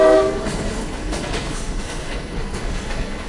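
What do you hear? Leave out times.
Diesel freight train led by an EMD SD70MAC and an SD40-2, rumbling steadily as it rolls past, with wheels clacking on the rails.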